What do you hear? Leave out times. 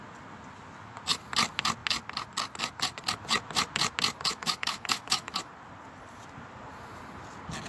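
Knife blade scraping a stick of resinous fatwood against a wooden board, raising fine shavings and dust as tinder for lighting a fire.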